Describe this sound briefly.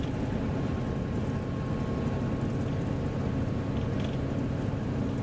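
Volvo B7TL double-decker bus heard from on board while under way: its six-cylinder diesel engine and drivetrain run with a steady whine over road rumble.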